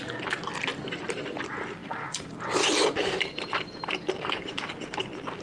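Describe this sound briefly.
Close-miked eating: a person chewing and biting mouthfuls of fish curry with rice, with many wet mouth clicks and smacks. A few louder bites stand out.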